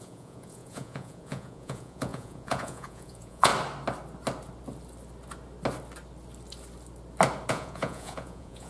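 Raw chicken thighs being turned and set down by hand in a metal baking pan: irregular soft knocks and taps against the pan, with a couple of louder knocks among them.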